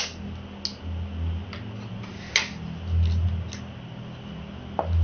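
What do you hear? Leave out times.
Clear plastic blister packaging crinkling and clicking as it is handled, with small eraser pieces set down on a plastic cutting board.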